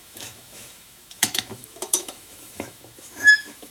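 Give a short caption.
Valve springs, a spring collar and a C-clamp valve spring compressor being handled and set on a shovelhead cylinder head.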